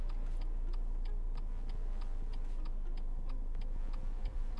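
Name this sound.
turn signal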